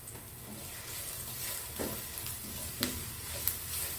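Sliced shallots and garlic sizzling faintly in hot coconut oil in a nonstick frying pan. A spatula stirring them gives a few light knocks against the pan.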